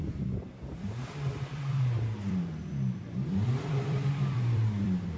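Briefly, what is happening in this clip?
Perodua Myvi engine revved up and down several times through a large-bore aftermarket exhaust. The note rises and falls with each blip of the throttle, giving some exhaust sound, though not much for a big exhaust.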